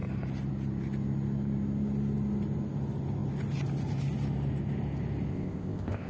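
A faint, steady low hum of a running motor, with a few light clicks and rustles as soil is sifted by a gloved hand.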